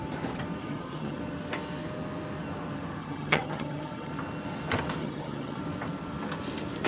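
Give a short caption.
JCB 3DX backhoe loader's diesel engine running steadily under hydraulic load while the backhoe digs earth.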